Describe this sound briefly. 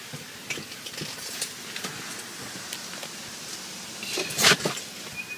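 Someone climbing into a truck cab and handling things inside: scattered knocks and clicks.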